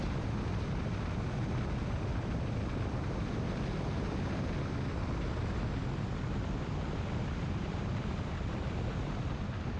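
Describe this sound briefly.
Car driving along a winding road.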